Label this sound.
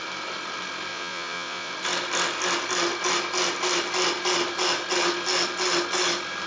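wood lathe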